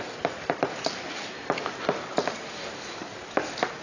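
Chalk writing on a blackboard, faint: a run of short, sharp, irregular taps and brief scratches as words are chalked up.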